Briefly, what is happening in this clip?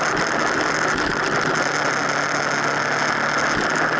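Motorcycle riding along a road, heard from down on the front fork: a loud steady rush of wind and tyre noise over a low engine hum.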